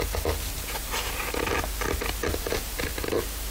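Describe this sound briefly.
Fingernails slowly scratching a black fabric-covered Polaroid sunglasses case, raking its zipper teeth and woven textured surface in a steady run of short rasping strokes.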